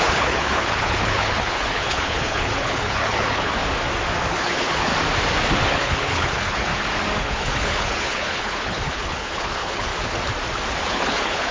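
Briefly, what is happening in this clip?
Steady sound of ocean surf: a continuous wash of waves on a beach.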